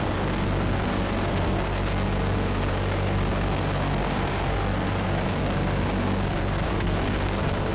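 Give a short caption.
Legal Eagle ultralight's engine and propeller running steadily in cruise flight, very loud and close, under a constant rush of air noise.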